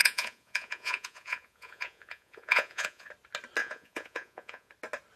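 Steel carriage bolts clinking against a square steel bench tube as they are worked by hand through its holes: an irregular string of light metallic clicks and taps, some with a faint ring.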